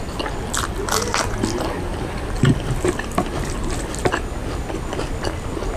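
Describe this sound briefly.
Close-up chewing and lip smacking of someone eating a mouthful of rice and meat by hand, with irregular wet clicks scattered through.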